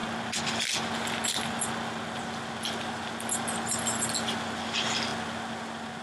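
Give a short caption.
Small metal jewelry pieces clinking and jingling in the hands as a tangled necklace chain is worked loose: a scatter of light clicks.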